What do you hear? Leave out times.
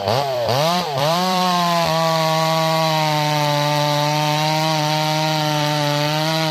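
Chainsaw bucking a log into firewood lengths, the engine held at a steady full-throttle note while cutting.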